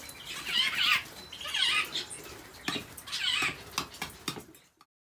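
Blue-eared starlings calling, several bursts of calls about a second apart, with a flutter of wings just after the start. The sound cuts off suddenly near the end.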